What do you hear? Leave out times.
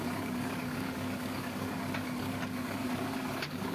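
Sonalika DI 750 tractor's diesel engine running steadily while the tractor drives, heard from the driver's seat.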